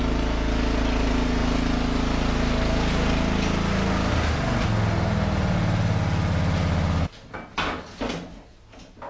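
Lawn tractor's 18 hp Briggs & Stratton Intek engine running steadily, dropping in pitch about halfway through as it slows, then shut off abruptly about two-thirds of the way in. A few sharp knocks and clatter follow as the tractor's hood is lifted.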